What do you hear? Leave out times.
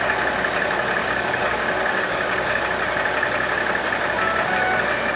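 Diesel railcar engine idling steadily.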